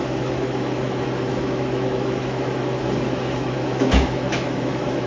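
Steady electrical hum from a running appliance. There is a single knock about four seconds in, like a door or panel being shut, then a fainter click.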